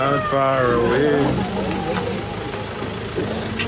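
A person's voice close by for about the first second and a half, over a steady low drone that runs throughout.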